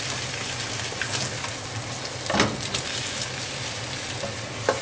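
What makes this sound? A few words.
egg whisking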